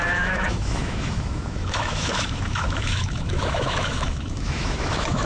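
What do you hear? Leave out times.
Creek water rushing and splashing.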